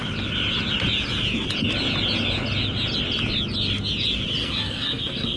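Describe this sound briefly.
A steady outdoor chorus of rapid high-pitched chirps.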